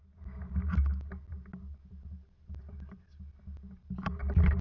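Close rustling, crackling and dull knocks of a hunter moving with a rifle through dry bush at night, with a heavy low rumble of handling noise on the camera. The noise eases off in the middle and picks up again about four seconds in.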